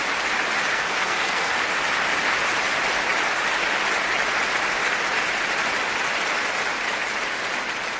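Large concert audience applauding steadily, a dense, even clapping that eases off slightly near the end.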